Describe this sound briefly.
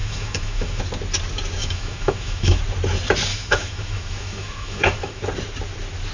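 Screwdriver tapping and scraping on a fuel level sender's plastic locking ring, in scattered light clicks and knocks.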